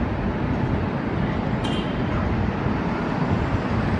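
Steady outdoor rumble and hiss, like wind and distant traffic, with no beat or whir of its own from the exhaust fan turning in the wind.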